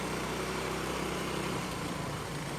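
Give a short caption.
Motorbike engine running under way.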